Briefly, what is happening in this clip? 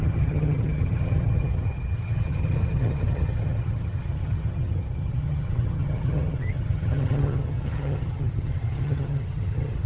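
Aircraft flying over: a loud, continuous low rumble with a steady high whine that slowly falls in pitch.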